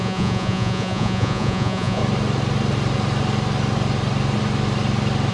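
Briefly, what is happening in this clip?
Steady low engine drone, running at an even pitch and level without rising or falling.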